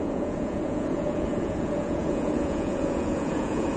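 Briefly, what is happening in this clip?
Prague metro train rolling in along the platform and slowing.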